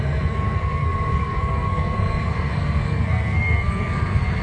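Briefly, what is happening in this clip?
Steady low rumble of a moving vehicle, with faint thin whines that rise slowly in pitch.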